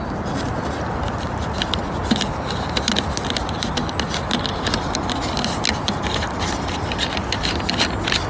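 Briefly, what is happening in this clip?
Thin wire being twisted by hand around the neck of a plastic water bottle, giving irregular sharp clicks and scrapes over a steady low hiss.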